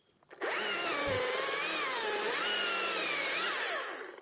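Chainsaw starting up again about half a second in, its pitch rising and dipping as it is revved and worked, then winding down and stopping near the end.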